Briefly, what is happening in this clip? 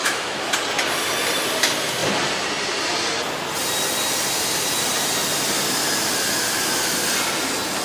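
Truck assembly plant floor noise.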